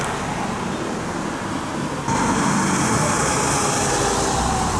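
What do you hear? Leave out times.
Road traffic outdoors.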